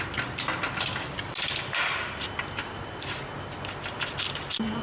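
Spatula scooping raw granola from a glass bowl and tapping and scraping it out over a parchment-lined metal baking tray: a string of light clicks and taps, busiest about two seconds in, with a louder knock near the end.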